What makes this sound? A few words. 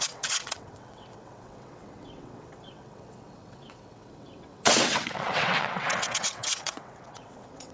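rifle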